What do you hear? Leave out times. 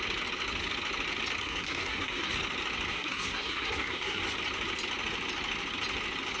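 Farm tractor diesel engines idling steadily, with no revving.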